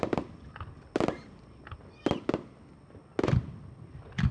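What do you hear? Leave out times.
Starmine of aerial firework shells.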